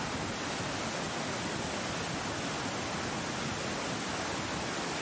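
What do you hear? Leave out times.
Steady, loud rush of a silt-laden river in full flood churning past.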